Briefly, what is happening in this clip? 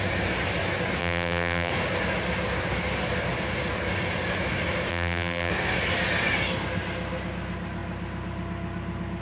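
Electric passenger train passing on the line alongside the canal.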